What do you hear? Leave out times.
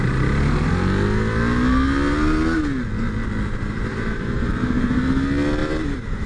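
KTM motorcycles riding along, engines running steadily.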